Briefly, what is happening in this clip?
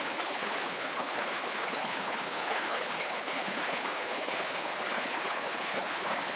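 Fast river water rushing steadily over rocky riffles and small rapids.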